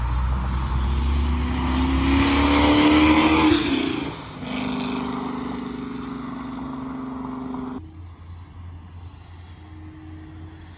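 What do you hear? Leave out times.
A 2017 Camaro SS's 6.2-litre V8, fitted with a ProCharger D1X supercharger, accelerating again and again, its pitch climbing in a series of rising runs.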